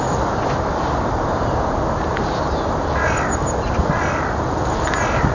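A crow cawing three times, about a second apart, with a few faint high bird chirps over a steady outdoor rumble. Wind starts buffeting the microphone near the end.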